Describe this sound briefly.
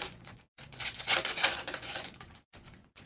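Trading card packs being torn open one after another.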